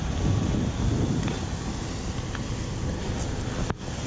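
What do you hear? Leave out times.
Wind buffeting the microphone while riding along on a bicycle: a steady low rumbling rush with outdoor road noise mixed in.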